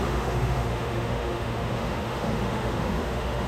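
Steady background hum and hiss, even throughout, with no distinct knocks or events.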